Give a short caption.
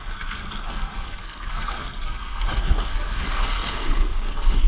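Sea water lapping and splashing around a surfboard.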